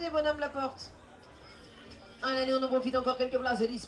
St-Omer (Pas-de-Calais)
Ducasse - fête foraine
ambiance - extrait 2 - fin d'après-midi
Fostex FR2 + AudioTechnica BP425
France métropolitaine, France, 27 February 2022